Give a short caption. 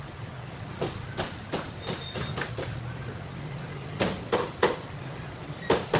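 Cleaver chopping roast chicken on a chopping board.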